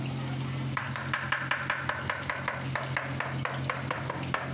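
Kitchen knife chopping on a plastic cutting board: quick, even chops, about five a second, starting about a second in, over a steady low hum.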